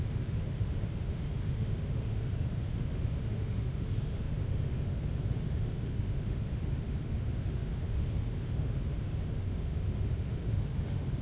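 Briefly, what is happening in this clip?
Steady low rumble of riding a motorbike through traffic: wind, engine and road noise with no breaks.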